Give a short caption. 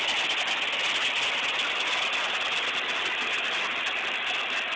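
Deutz-Fahr M2685 combine harvester working in barley: its engine and harvesting machinery run as a steady, loud, dense noise.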